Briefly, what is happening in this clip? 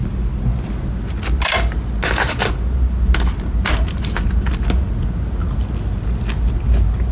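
Scattered light clicks and knocks.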